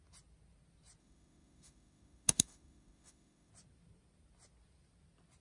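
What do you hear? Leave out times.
Sparse kitchen handling noises.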